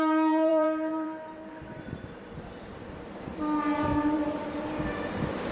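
Horn of an Indian suburban electric local train sounding two blasts a couple of seconds apart, the first a little louder and the second a little longer: the departure signal before the train pulls out.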